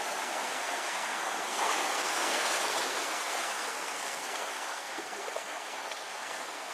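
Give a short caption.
Land Rover Discovery 2 V8 engine running low and steady as the vehicle creeps into a creek crossing.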